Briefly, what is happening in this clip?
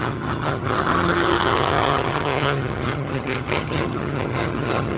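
Monster truck engines revving hard and running at high throttle.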